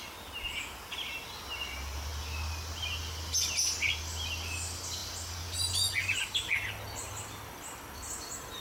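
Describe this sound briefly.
Small songbirds chirping and calling.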